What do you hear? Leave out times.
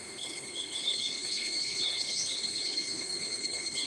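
A chorus of higurashi (evening cicadas, Tanna japonensis) calling: overlapping trains of rapid repeated high notes that swell and fade in waves, over a steady high ringing.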